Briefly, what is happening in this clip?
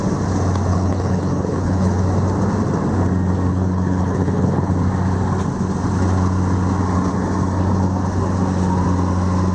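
Kubota DC-70 Plus combine harvester's diesel engine running steadily, a continuous low drone with a strong hum.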